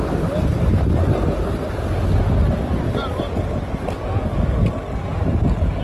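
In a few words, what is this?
wind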